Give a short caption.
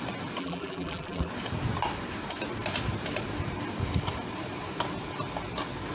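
Phillips screwdriver unscrewing the small screws that hold an LED bulb's metal LED board in its plastic housing: scattered light metallic clicks and ticks as the tip turns in the screw heads.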